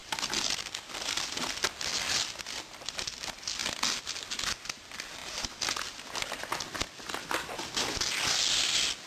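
A child tearing and crumpling gift wrapping paper and tissue paper by hand while unwrapping a present: continuous rustling with sharp rips, swelling into a longer, louder rustle near the end.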